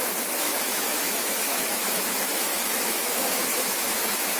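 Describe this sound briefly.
Heavy rain pouring down and splashing into standing floodwater, a steady dense hiss.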